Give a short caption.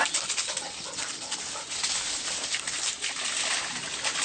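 Water rushing in a shallow stream while a dog moves and splashes through it, with scattered clicks and knocks.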